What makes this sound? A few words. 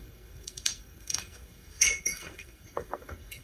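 glass handling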